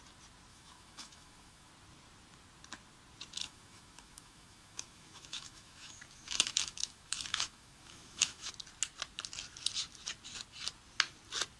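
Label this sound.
dry leaves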